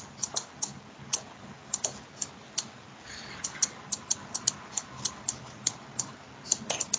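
Quick, irregular clicking of computer input, several sharp clicks a second, over a faint low steady hum.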